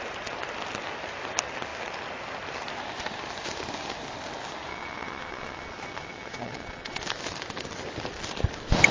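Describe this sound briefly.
Steady rush of muddy floodwater pouring across a road in a strong current, with a few faint clicks.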